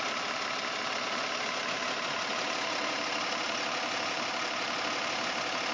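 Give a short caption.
International 986 tractor's six-cylinder turbo diesel engine running steadily at low revs while the tractor is driven slowly up the ramps onto a flatbed trailer.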